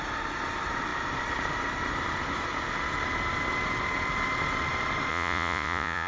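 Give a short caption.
Kart engine running at racing speed.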